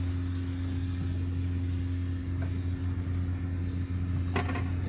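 An engine running steadily with a low, even hum; a short click about four and a half seconds in.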